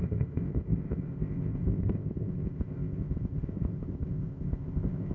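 Wind buffeting the microphone over a low, steady rumble, with a faint steady high whine underneath. The rumble drops off suddenly near the end.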